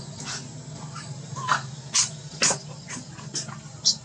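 Macaque monkeys giving a series of short, sharp high-pitched squeaks and chirps. The two loudest come about half a second apart, a little past two seconds in.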